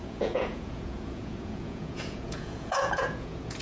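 A chair squeaking as the person sitting in it shifts. There is a short squeak about half a second in and a louder one about three seconds in.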